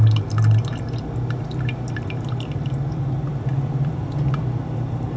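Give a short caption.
Water dripping and trickling back into a pot of hot water as a cooked spiny lobster tail is lifted out with metal tongs.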